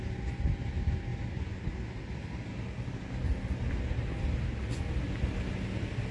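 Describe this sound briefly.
Low, steady rumble of an underground metro station, slowly growing louder, with a fainter hiss above it.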